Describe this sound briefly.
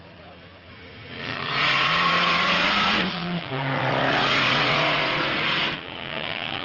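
Car engines revving on a small circuit, their pitch climbing as they accelerate and dropping off.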